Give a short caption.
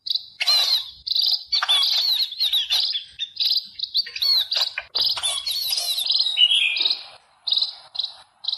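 Eurasian tree sparrows chirping in a busy flock, many short chirps overlapping.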